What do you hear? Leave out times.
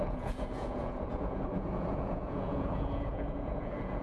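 Steady engine hum and tyre noise of a car driving along a road, heard from inside the cabin.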